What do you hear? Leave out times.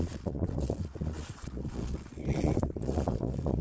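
Goats bleating.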